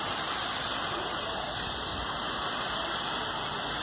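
Steady hiss of a sprayer misting liquid over potted orchid leaves.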